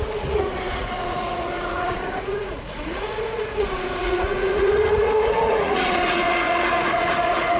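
Electric RC hydroplane's 2200 kV four-pole brushless motor running on 3S LiPo, a steady high whine as the boat runs at speed. The pitch dips about three seconds in, climbs, then falls back a little after five and a half seconds.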